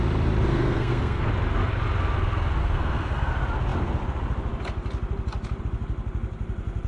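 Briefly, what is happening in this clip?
Honda Super Cub C125's air-cooled single-cylinder four-stroke engine and exhaust while riding in traffic.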